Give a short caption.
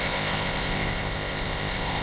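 Mercedes-Benz OM651 2.1-litre four-cylinder twin-turbo diesel running under light load as the car drives off slowly, heard close up from inside the engine bay. The engine is still cold from a cold start. Its note rises and falls a little as the revs change.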